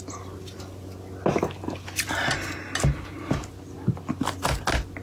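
Hands setting down and adjusting a plastic stamp set case on a craft mat: a scattering of light knocks and clicks with some rustling, starting about one and a half seconds in.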